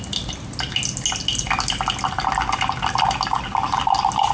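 Coffee being poured from a stainless-steel French press into a mug. A few faint drips come first, then a steady splashing pouring stream begins a little under two seconds in.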